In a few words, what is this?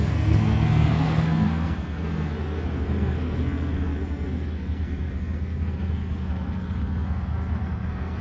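vehicle engine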